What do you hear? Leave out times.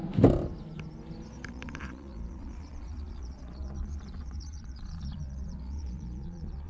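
Birds chirping outside over a steady low rumble.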